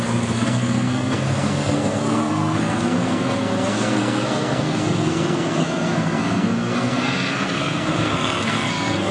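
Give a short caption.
A pack of Lightning Rods small saloon race cars racing past on a short oval, several engines running hard at once, their notes rising and falling as the cars go by.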